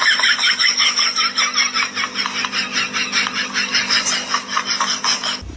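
A microwave door rattling against its child lock in quick, repeated clacks, several a second, as a cat paws and tugs at it, over a steady low hum. The clacking cuts off about five seconds in.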